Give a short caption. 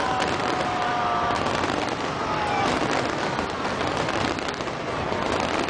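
Large aerial fireworks display: a dense, unbroken barrage of shell bursts, rapid crackling pops and bangs at a steady high level, with crowd voices mixed in.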